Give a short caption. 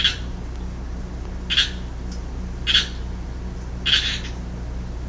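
Young male Pacific treefrog (Pseudacris regilla) calling.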